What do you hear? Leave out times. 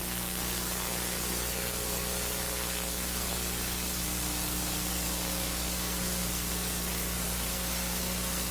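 Steady hiss with a low electrical mains hum, the noise of an open audio feed with nothing else on it.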